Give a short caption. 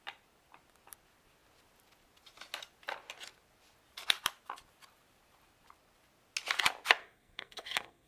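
A Shiba Inu crunching dry dog treats in short bursts of crackling bites.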